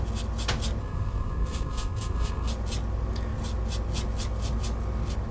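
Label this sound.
scrubbing brush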